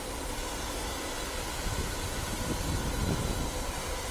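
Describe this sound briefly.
Long empty coal train of hopper wagons rolling past at steady speed: wheels rumbling and clattering over the rails, with a steady ringing tone above the rumble.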